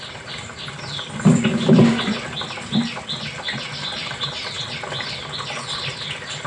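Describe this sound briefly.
Curry simmering in a large steel pot.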